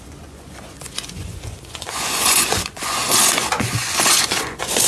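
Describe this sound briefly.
Hands squeezing slime: a bubble-filled orange slime crackles and pops in repeated squeezes.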